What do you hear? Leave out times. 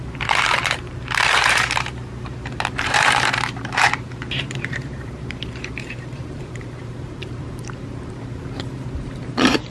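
Plastic food packaging crinkling and tearing in several bursts of handling, as a yogurt cup with a separate chocolate-ball topping compartment is opened and the topping is tipped into the yogurt. A steady low hum runs underneath.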